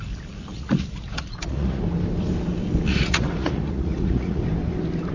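Fishing kayak underway, its propeller pedal drive whirring steadily with water moving along the hull; the whir grows louder about one and a half seconds in as pedalling picks up. A few sharp clicks sound in the first half and once more a little later.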